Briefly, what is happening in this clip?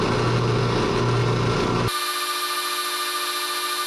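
Drill press spinning a wire wheel brush, with the steel hook jaw of a Pexto pipe wrench held against it to strip rust.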